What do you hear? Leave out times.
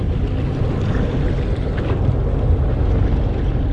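Steady wind and sea noise on a small fishing boat at sea: wind rushing over the microphone and water moving against the hull, over a constant low rumble.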